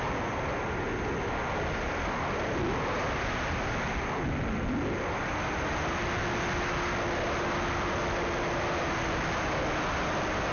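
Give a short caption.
Bixler 2 RC foam plane in flight, heard from its onboard camera: heavy wind rush over the microphone, with the steady hum of its brushless motor and propeller.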